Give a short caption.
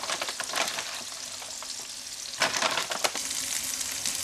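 Bacon and eggs sizzling in a skillet, with a metal spatula scraping and clattering against the pan now and then.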